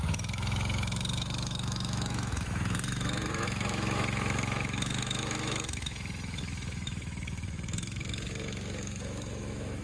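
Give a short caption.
Predator 212cc single-cylinder four-stroke engine in a mini ATV running under way.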